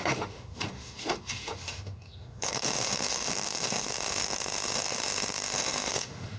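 Flux-core welder's arc crackling and sizzling steadily for about three and a half seconds as a weld is run on steel bar, starting and stopping abruptly. A few short sharp clicks come before it.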